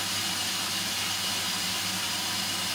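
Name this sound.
washing machine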